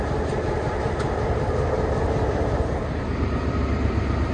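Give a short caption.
Commuter train hauled by an EMD GL22 diesel-electric locomotive, running.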